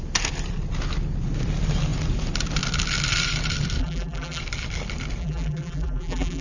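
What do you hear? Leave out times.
Wind buffeting the microphone.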